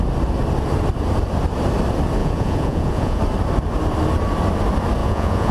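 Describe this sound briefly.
Steady wind rush and buffeting on a roof-mounted action camera on a Renault Clio 182 track car at speed, with a low rumble of road and engine noise underneath.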